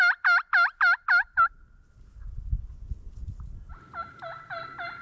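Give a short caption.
Hen turkey yelps on a turkey mouth call: a run of about a dozen evenly spaced yelps.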